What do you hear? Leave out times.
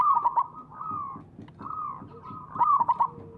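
Zebra doves (perkutut) cooing in rapid, rolling phrases. Several birds' calls overlap.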